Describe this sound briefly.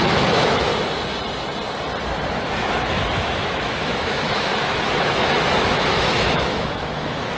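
Sea surf at the shoreline: small waves breaking and washing up the sand.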